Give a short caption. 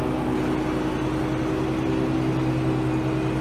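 Ferris IS600Z zero-turn mower running steadily at working speed while collecting leaves with its Turbo Pro bagging system engaged. The engine hum stays even.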